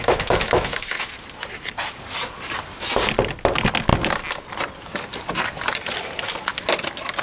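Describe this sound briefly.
Repeated irregular knocking and rattling on a glass-paned door, with sharp clinks.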